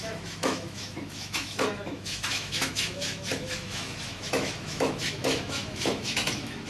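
A large knife chopping through a skinless rohu fish and striking a wooden log chopping block, repeated sharp knocks at an irregular pace, one or two a second, as the fish is cut into steaks.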